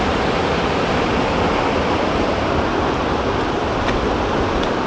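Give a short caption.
Rushing water of the Linville River, a steady, even noise.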